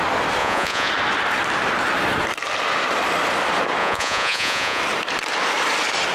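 Ice hockey skate blades scraping and carving across rink ice, with four sharp clacks of a stick on the puck spread through it.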